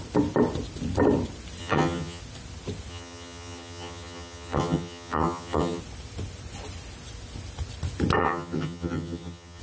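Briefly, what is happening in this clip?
A hand pats and presses a cube steak down into a bowl of seasoned flour, working the flour into the meat's cracks, with soft thuds.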